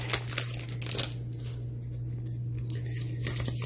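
Foil wrapper of a Magic: The Gathering set booster pack crinkling and tearing as the pack is opened, with a cluster of sharp crackles in the first second or so, then softer handling with a few clicks near the end.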